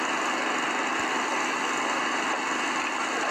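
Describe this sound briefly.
An engine of the rescue machinery running steadily with an unchanging drone, without revving.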